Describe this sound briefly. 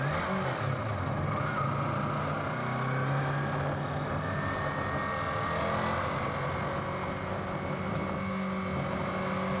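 2016 Yamaha R3's parallel-twin engine running under light throttle, its pitch rising and falling several times as the bike is flicked from side to side.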